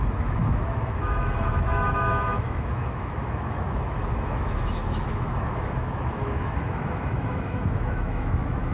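A vehicle horn honks for about a second, just over a second in, over the steady low rumble of passing highway traffic.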